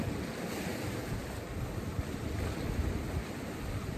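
Choppy sea washing against shoreline rocks, with wind buffeting the microphone.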